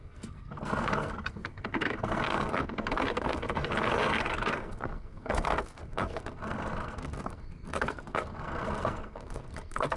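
Anchor chain hauled up by hand, its links rattling over the bow and dropping into the chain locker in spells, with single sharp clanks between the pulls.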